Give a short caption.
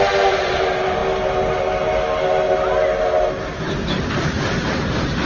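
Steam locomotive's chime whistle sounding three long, loud blasts of several tones at once.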